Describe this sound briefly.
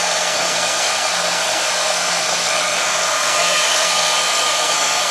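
Handheld hair dryer switched on and running steadily with a thin, steady whine, blowing over freshly applied lace spray on a wig's lace.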